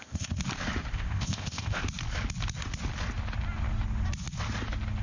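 Irregular knocks and clicks over a steady low rumble, with a few faint Canada goose honks, one at the start and one near the end.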